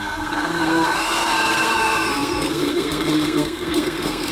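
Countertop blender with a glass jar running, blending frozen watermelon and strawberry chunks with yogurt and coconut milk into a smoothie. It starts at once, its motor whine rises in pitch about a second in as the blades get up to speed through the frozen fruit, then runs steady.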